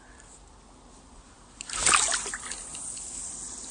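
A brief rustling swish about halfway through, from handling of the fishing rod and chest-mounted camera, followed by a faint steady hiss.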